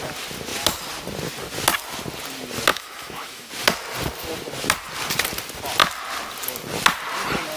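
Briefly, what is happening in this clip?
Axe chopping into a fallen tree trunk.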